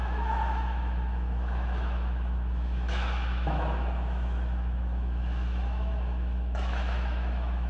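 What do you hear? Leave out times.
Game sounds over a steady low hum: scattered sharp knocks and short squeaks or distant calls from play in a team game.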